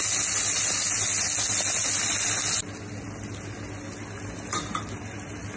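Water poured into a hot wok of frying onions and tomatoes, sizzling loudly. The hiss stops abruptly about two and a half seconds in, leaving a quieter steady sizzle of the simmering sauce. A single sharp clack comes near the end.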